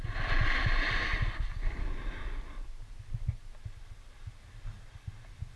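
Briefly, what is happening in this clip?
Skis sliding and scraping over packed snow during a downhill ski run, under a steady low rumble of wind buffeting the camera's microphone.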